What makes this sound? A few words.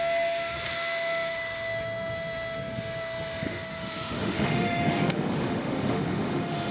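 ducted fan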